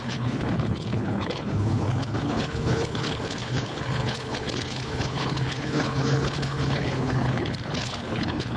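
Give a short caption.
Snowmobile engine running under way, its pitch rising and falling with the throttle, with wind noise on the microphone and occasional knocks and rattles.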